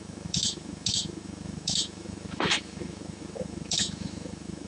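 About six scattered sharp computer clicks at irregular intervals, over a faint low hum.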